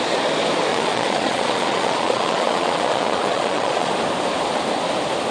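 Stream water rushing steadily over a small salmon fish pass, a continuous whitewater noise that eases slightly near the end.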